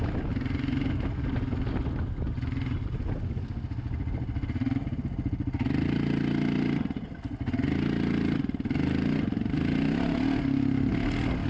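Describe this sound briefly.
Quad (ATV) engine running hard under the rider's throttle, revving up and easing off several times as it is ridden over a dirt track into mud.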